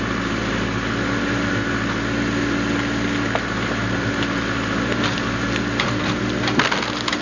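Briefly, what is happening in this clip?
Case 580 backhoe loader's engine running steadily while it pushes over a tall sycamore.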